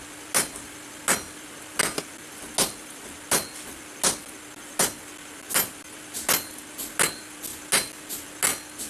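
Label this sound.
hammer on anvil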